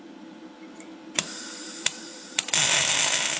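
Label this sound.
MIG welder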